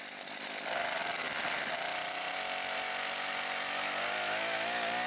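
Small two-stroke petrol engine running through a homemade baffled muffler. It revs up about half a second in, then runs steadily at high revs, its pitch wavering near the end.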